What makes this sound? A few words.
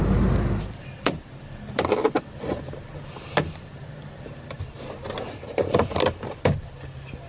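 plastic cover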